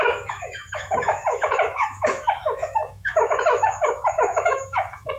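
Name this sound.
francolin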